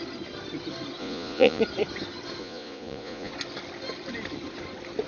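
Pool water sloshing and splashing around a small dog as it is lowered into the water and starts to paddle, over a steady rush of water. A brief voice fragment comes about one and a half seconds in.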